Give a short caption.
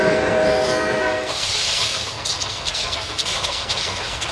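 Real railway recordings.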